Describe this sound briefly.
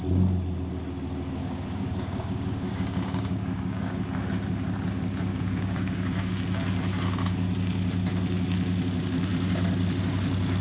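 Tow truck's engine running as it pulls in and backs up with a Jeep in tow on wheel dollies, growing steadily louder as it comes closer.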